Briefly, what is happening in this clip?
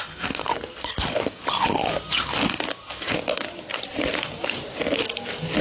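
Close-up biting and chewing of roasted clay pot (gullak) shards coated in cream: a steady run of sharp, irregular crunches as the baked clay breaks between the teeth.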